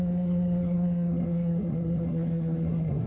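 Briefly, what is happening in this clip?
Yamaha YZF-R6 inline-four running through a LeoVince full-system exhaust.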